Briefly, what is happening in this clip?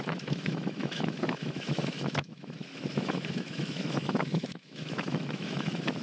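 Rushing wind on the microphone of an action camera carried on a downhill mountain bike descent, mixed with tyres running over a dirt trail and the bike rattling over bumps. The noise drops out briefly several times.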